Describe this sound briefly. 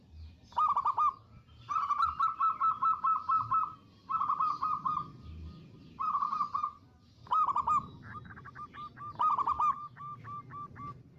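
Zebra dove (perkutut) singing.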